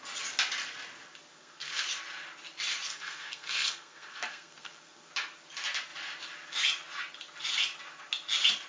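Tungsten-alloy pocket knife sharpener drawn along a steel knife edge in repeated scraping strokes, about one a second, around ten in all. A sharp, loudest stroke comes just before the end.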